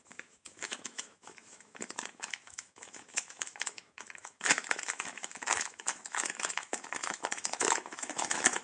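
Thin clear plastic bag crinkling as it is peeled and pulled off a small camera by hand, with sparse rustles at first and a busier, louder crinkling from about halfway through.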